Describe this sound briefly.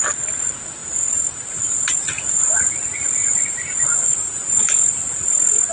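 Steady high-pitched insect chorus, with rustling of leaves and stems as a person pushes through undergrowth.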